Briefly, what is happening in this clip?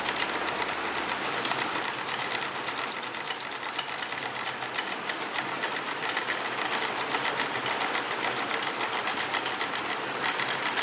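Stepper motors and carriage of a DIY Arduino-driven tabletop CNC pen plotter, running under computer control as the pen traces a drawing. The motors make a continuous fast chattering buzz of rapid steps that swells and dips slightly as the moves change.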